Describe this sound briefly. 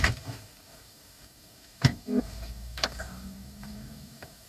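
Plastic clicks, knocks and rattles of a car radio head unit being handled out of the dashboard and its wiring connectors unclipped.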